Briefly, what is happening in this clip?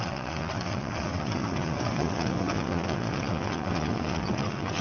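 Small kiddie ride train rolling round its circular steel rail track.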